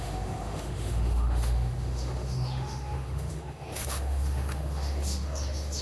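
Small birds chirping in the background, in quick runs of short falling notes, over a low rumble, with a couple of light knocks as the soap mix is spooned into the plastic basin of water.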